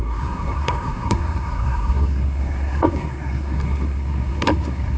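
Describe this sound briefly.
Jetboil canister gas stove running under its cup, heating water.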